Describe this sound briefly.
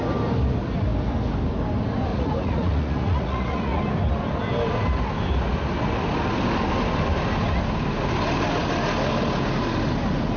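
Road traffic passing along a street.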